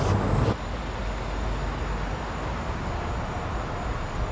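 Street traffic noise: a loud rumble of traffic that drops suddenly about half a second in, leaving a quieter, steady hum of city traffic.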